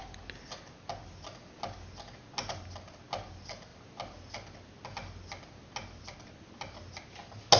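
Quick, faint ticking, two or three ticks a second, as the Work Sharp Precision Adjust's guide-rod abrasive holder with 9-micron lapping film is stroked back and forth across a steel knife blade, with one louder click near the end.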